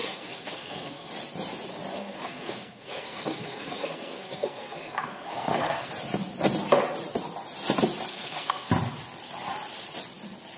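Plastic wrapping rustling and crinkling, with cardboard rubbing, as a plastic-wrapped electric water heater is lifted out of its cardboard box. The crackles come irregularly and are loudest in the middle.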